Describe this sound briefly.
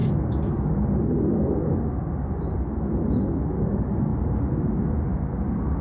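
Flat rubber bands of a slingshot released for a shot.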